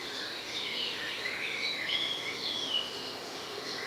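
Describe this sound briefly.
Songbirds chirping and singing repeatedly over steady outdoor background noise.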